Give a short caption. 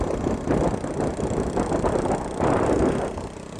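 A vehicle engine running steadily.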